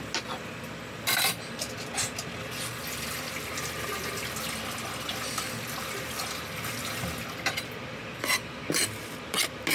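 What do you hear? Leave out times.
Kitchen knife chopping a red onion, the blade tapping down on the cutting board.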